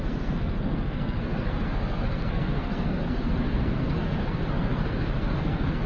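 Robinson R44 Raven II helicopter in flight, heard from inside the cockpit: the steady drone of its six-cylinder piston engine and rotor, with a fast, even pulsing.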